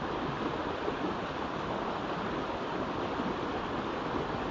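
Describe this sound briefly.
Mountain stream rushing steadily over rocks: an even, unbroken wash of water noise.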